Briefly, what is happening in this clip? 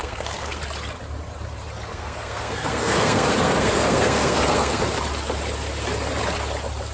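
Ocean surf breaking.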